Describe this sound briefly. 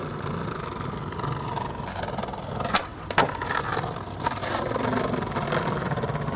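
Skateboard wheels rolling over rough concrete paving.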